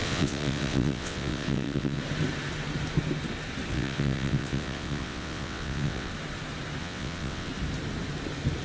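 Thunder rumbling low and long over steady rain. It is loudest at first, eases off through the middle and swells again near the end.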